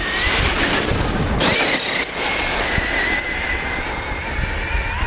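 Electric RC monster truck's brushless motor (Leopard 4082 2000kv on 6S) whining at full speed, tyres spraying gravel as it passes close by. The gravel spray is loudest from about a half to two seconds in, where the whine briefly climbs higher before settling back to a steady high whine.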